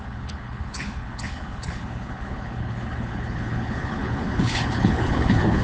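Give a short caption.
Pakistan Railways GEU-20 diesel-electric locomotive running past close by, its engine rumble growing louder.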